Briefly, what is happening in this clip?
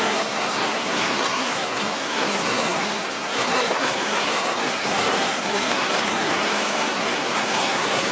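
Heavy rain pouring down.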